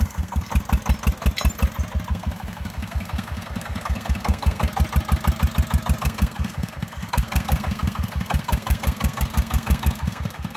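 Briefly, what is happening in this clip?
Single-cylinder diesel engine of a three-wheeled công nông farm truck chugging with rapid, even thumps as the truck drives over rough ground loaded with soil. The chug grows louder and softer in turns.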